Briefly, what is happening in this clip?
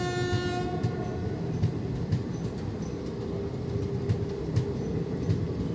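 Passenger train coaches running past on the rails, with steady clickety-clack of the wheels over the rail joints.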